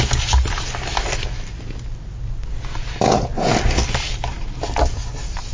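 Paper rustling as a tag and the stiff paper pages of a handmade junk journal are handled and turned, with a louder rustle about three seconds in.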